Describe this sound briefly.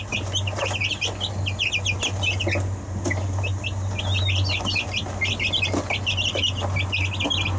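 Silkie chicks peeping nonstop in quick, short, falling chirps as they feed together at a dish, with a few sharp clicks and a steady low hum underneath.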